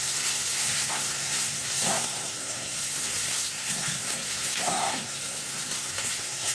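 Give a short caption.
Egg noodles sizzling as they are stir-fried in a hot nonstick pan, with a spatula scraping through them and knocking against the pan at irregular moments over a steady hiss of frying.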